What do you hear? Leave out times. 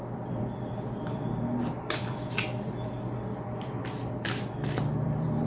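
A deck of oracle cards being shuffled by hand: scattered papery flicks and taps over a steady low hum.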